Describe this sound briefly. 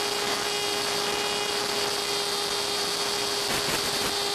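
A Funjet's HET 2W25 brushless motor and 6x4 APC propeller running steadily in flight: a high-pitched whine with overtones.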